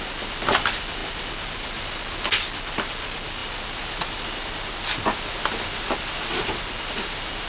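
Scattered light clicks and taps over a steady hiss, the sharpest one about two and a half seconds in: cats pawing and scrabbling at a rug on a wooden floor.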